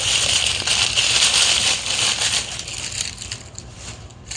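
Toy packaging wrappers crinkling as they are crumpled and pulled open. The crinkling is loud and dense for the first two and a half seconds, then softer and more broken.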